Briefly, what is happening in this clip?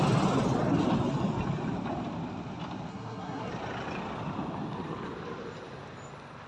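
A heavy goods truck driving past on the road.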